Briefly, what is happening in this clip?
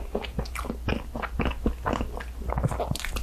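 Close-miked biting and chewing of a soft, sugar-dusted donut and cream-filled pastry, with many small, sharp wet mouth clicks.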